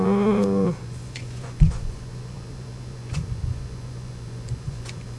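A man's short held hum of effort, then a dull knock about two seconds in and a few lighter knocks and faint clicks: tongue-and-groove (Channellock) pliers gripping and twisting the press-fit button tip of a steel hinge pin through a cloth, working it loose. A steady mains hum underneath.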